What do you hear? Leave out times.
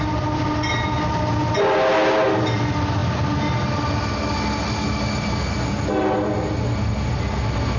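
Diesel freight locomotives running as they approach and pass, a low rumble that grows steadily louder. Their air horn sounds three blasts.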